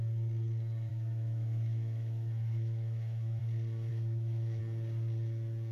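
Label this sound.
CNC spindle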